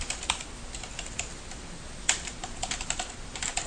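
Typing on a computer keyboard: a run of irregular key clicks as a command is typed out.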